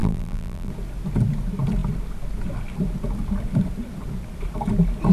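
Sea water lapping and slapping against the hull of a small boat, in irregular low knocks.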